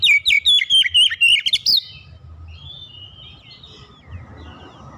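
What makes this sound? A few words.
magpie-robin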